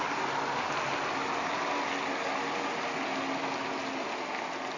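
Scania truck with trailer passing close by: a steady rush of engine and tyre noise under a faint engine hum, easing off slightly toward the end.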